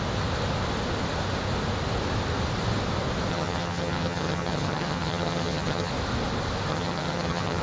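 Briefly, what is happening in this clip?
Kivach waterfall on the Suna River, white water rushing steadily over rock ledges.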